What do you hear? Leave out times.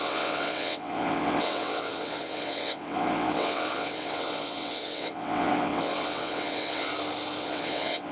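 Steel knife blade ground against the face of a spinning disc grinder.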